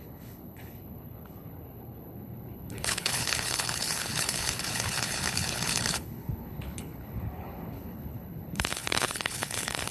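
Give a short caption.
Electric arc welding on a steel square-tube frame.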